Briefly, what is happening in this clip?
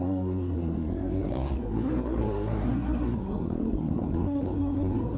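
Yamaha Raptor 700R's single-cylinder four-stroke engine, through an aftermarket Monster exhaust, running hard as the quad is ridden: the engine note climbs and drops repeatedly as the throttle is worked and gears change.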